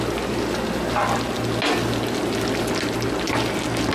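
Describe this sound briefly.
Curry shrimp sauce simmering in a frying pan while a wooden spoon stirs in cornstarch slurry, with a steady sizzle and a handful of sharp knocks of the spoon against the pan.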